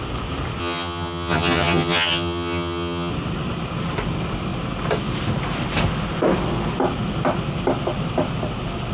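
Sharp clicks and knocks over a steady hiss: a quick cluster about two seconds in, then a run of about five knocks half a second apart from about six seconds in, growing weaker.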